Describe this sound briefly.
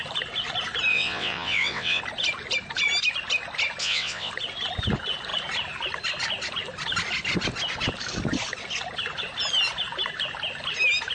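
Cucak jenggot (grey-cheeked bulbul) calling in fast, harsh, overlapping chattering phrases, dense and continuous.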